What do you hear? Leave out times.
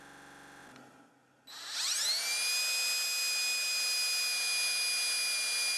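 Handheld drill spinning a small attachment against an aluminium nameplate.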